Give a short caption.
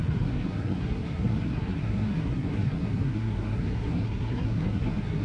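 Jet airliner's engines and rolling rumble heard inside the cabin while taxiing.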